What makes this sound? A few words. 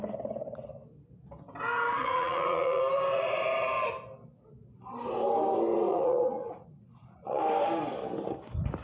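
human voice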